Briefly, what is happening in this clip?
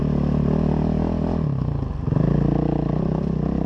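KTM 500 EXC enduro bike's single-cylinder four-stroke engine running under load on a rocky climb. The engine note rises and falls with the throttle.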